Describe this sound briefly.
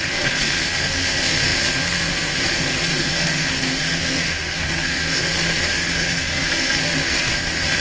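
Motorcycle engine running steadily at cruising speed, with wind and road noise rushing over the bike-mounted microphone.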